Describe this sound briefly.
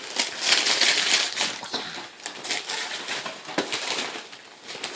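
Gift wrapping paper being torn open and crumpled by hand, in irregular rustling surges as a present is unwrapped.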